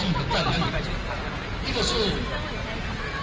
Opposed to nuclear power plant construction, Binaural recordings, Sony PCM D50 + Soundman OKM II